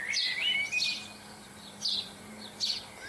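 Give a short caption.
Small garden birds singing and chirping.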